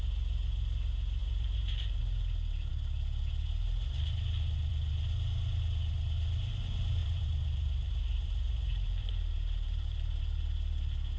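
Outrigger fishing boat (bangka) engine running steadily under way, a loud low drone.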